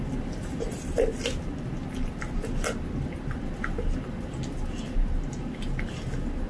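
Dachshund chewing and tearing at a whole raw duck: wet squishing bites with scattered sharp crunches, the loudest about a second in and another about two and a half seconds in. Underneath is the steady low hum of an air purifier.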